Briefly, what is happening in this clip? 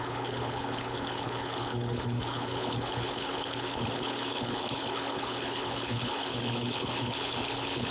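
Butter sizzling and bubbling in a saucepan over high heat as it is browned.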